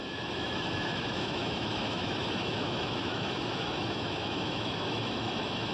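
A steady rush of heavy rain, with a freight train of tank cars rolling past.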